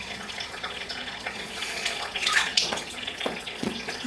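Bathwater sloshing and splashing in a plastic baby bathtub, stirred by a baby's hands and toys, with a few sharper splashes a little past halfway.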